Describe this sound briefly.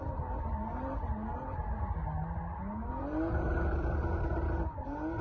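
BMW 3 Series spinning donuts: the engine is held high in the revs, its pitch swinging up and down as the throttle is worked, over a steady high tyre squeal.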